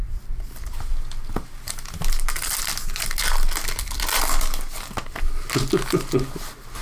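Foil wrapper of a Panini Select football card pack being torn open and crinkled by hand, a run of crackly rips and rustles, most of them between about one and a half and four and a half seconds in.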